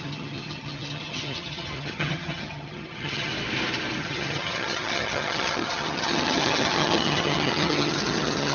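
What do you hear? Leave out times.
Heavy diesel traffic on a slushy street: a city bus engine running as it pulls away.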